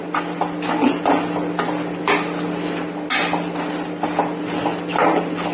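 Steel spoon scraping and clinking against a stainless-steel kadai as syrup-coated fried bread cubes are stirred: irregular taps and scrapes, the loudest about two and a half and three and a half seconds in, over a faint steady hum.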